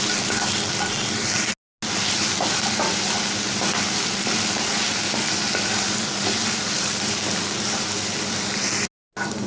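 Chopped onion, green chilli and ginger sizzling steadily in hot oil in a non-stick frying pan, stirred with a wooden spatula that gives a few faint taps against the pan. The sizzle drops out briefly twice.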